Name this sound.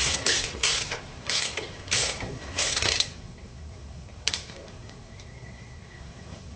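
ratchet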